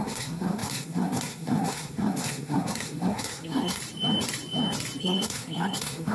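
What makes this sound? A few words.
bag making machine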